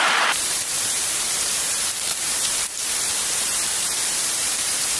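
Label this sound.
stream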